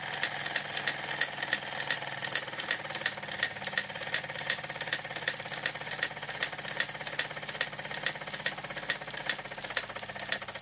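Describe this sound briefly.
Early post-war Fyne Machinery toy steam engine running: its single cylinder beats fast and rattles as it turns the belt to a small driven model.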